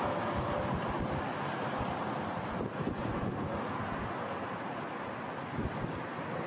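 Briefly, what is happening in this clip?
Steady city traffic noise, swelling and easing a little, with wind buffeting the microphone.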